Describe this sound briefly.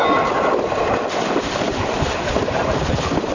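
Train running steadily along the track, a continuous rumble of wheels and running gear.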